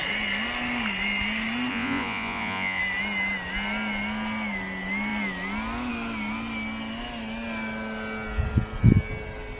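Distant drone of a Multiplex Blizzard electric glider's brushless motor and propeller in flight, its pitch wavering up and down, then holding steady for the last few seconds. A few low thumps come near the end.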